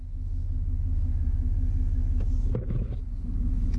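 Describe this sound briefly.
Straight-piped 1994 Chevy S10 pickup's exhaust, muffler removed, giving a loud low drone inside the cab while driving.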